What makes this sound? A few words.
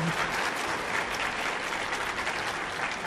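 audience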